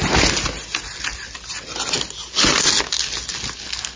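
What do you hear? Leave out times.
A knife hacking and prying a young bamboo shoot loose at the base of the clump, in a series of irregular crunching, tearing cuts. Dry leaf litter rustles along with them.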